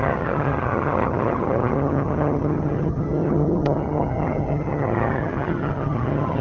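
Jet aircraft flying past overhead over a steady roar. Its engine whine falls in pitch twice, once at the start and again from about halfway, as the jet passes.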